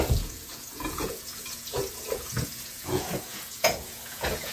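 Ground chicken sizzling as it fries in a pan, with a few light knocks and clicks, one sharper near four seconds in.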